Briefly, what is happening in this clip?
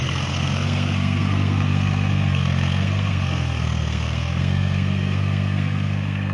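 Kubota L4018 tractor's diesel engine running under load as it pulls a rotary tiller.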